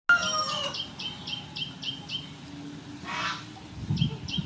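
A bird calling in the background: a loud call opens just after a brief dropout in the sound, followed by a fast run of short high notes, about three a second. The run stops partway through and starts again near the end.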